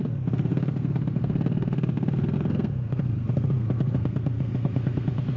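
Racing motorcycle engine running loud and revving, its pitch falling and climbing; about three seconds in it drops sharply and then rises again.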